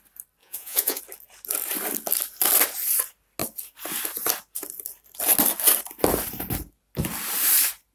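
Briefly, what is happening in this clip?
Packing tape being cut and torn open on a cardboard shipping box: irregular ripping and scraping strokes with short pauses, and a crinkle of the package now and then.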